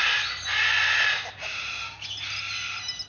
Sound effects > Animals
Zoo - Ambience; Various Parrots and Spider Monkey
Black-handed spider monkey, cockatoo, rose-ringed parakeet, and blue-and-gold macaws can be heard among others. Recorded with an LG Stylus 2022.
aviary, bird, birds, exotic, jungle, macaw, parrot, tropical, zoo